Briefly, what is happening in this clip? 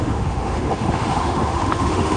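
Motorcycle being ridden along a road, heard from the rider's position: the engine running under a dense, steady rumble of riding noise.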